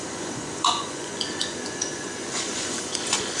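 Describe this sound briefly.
Metal ladle clinking against a ceramic bowl and the rim of a drinking glass while tomato coulis is ladled into the glass, with liquid dripping. Scattered light clinks.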